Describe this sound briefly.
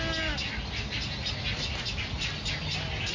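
Birds in a wading-bird nesting colony.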